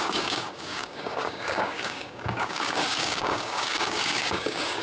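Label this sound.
plastic wrapping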